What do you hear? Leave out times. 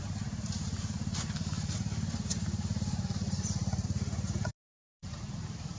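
Steady low engine rumble, like a motor running at idle.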